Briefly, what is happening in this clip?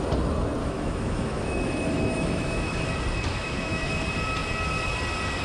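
Steady machinery drone around a parked Airbus A321 on the apron.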